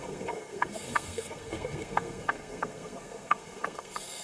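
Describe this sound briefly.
Scuba diver breathing through a regulator underwater.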